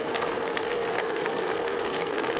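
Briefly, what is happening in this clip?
Steady wind and tyre road noise from a road bicycle riding fast on asphalt, picked up by a camera mounted on the bike, with a constant hum in it and no change in level.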